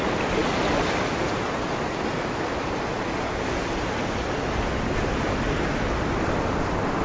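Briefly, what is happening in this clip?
Sea waves breaking and washing onto the shore.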